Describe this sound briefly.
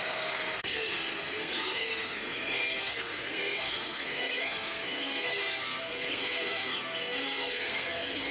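Angle grinders working a steel leaf-spring cleaver blank.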